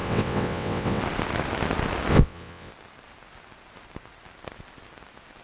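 Hiss and crackle from an old newsreel film soundtrack. It ends about two and a half seconds in with a single sharp click as the sound cuts off. After that there is near silence, with a few faint scattered clicks.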